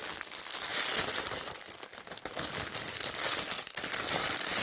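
Packaging crinkling and tearing as a small item is unwrapped by hand, in uneven stretches of rustling with a louder bit near the end.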